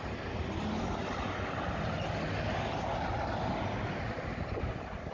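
Street traffic passing: a pickup truck towing a flatbed car trailer drives by. Its engine and tyre noise swell to a peak around the middle and ease off near the end.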